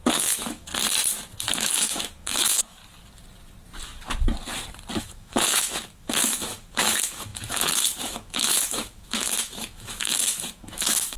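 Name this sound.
slime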